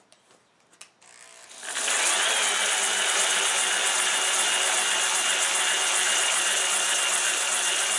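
Hardin Triad planetary concrete polisher switched on about one and a half seconds in after a few light clicks, then running steadily with its polishing pads spinning on a concrete countertop: a loud grinding hiss with a thin, steady high whine over it.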